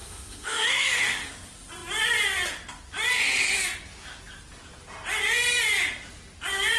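Newborn baby crying: five cries of about a second each, each rising and then falling in pitch, with short breaths between.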